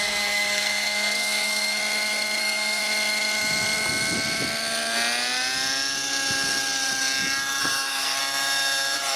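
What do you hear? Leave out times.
Align T-Rex 600N nitro RC helicopter running on its Align 50 Hyper glow engine, with a steady high whine.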